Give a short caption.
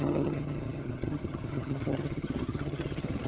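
Dirt bike engine running continuously on a rough trail, its note rising and falling as the throttle opens and closes.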